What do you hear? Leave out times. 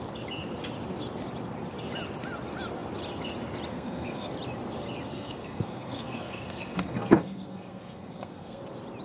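Outdoor ambience of many small birds chirping and singing over a steady background hiss. Late on there is one sharp click, after which the background hiss is lower.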